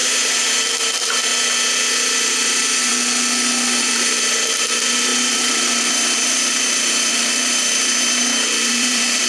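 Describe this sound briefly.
Hand blender with a whisk attachment running steadily at medium speed, beating egg whites with a pinch of salt to a thick foam.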